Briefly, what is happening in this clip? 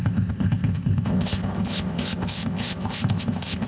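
Soft, quick tapping and rustling as a cloth polishing pad is wetted from a squeeze bottle and handled, over a steady low hum.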